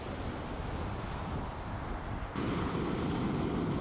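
Ocean surf washing on the beach, with wind buffeting the microphone. The noise jumps abruptly louder a little past halfway through.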